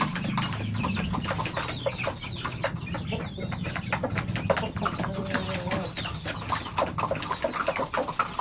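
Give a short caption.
Chickens in a coop, hens and chicks together, clucking, with dense small clicks and scratching throughout.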